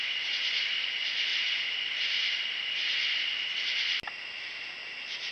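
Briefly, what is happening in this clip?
Night chorus of crickets and other insects.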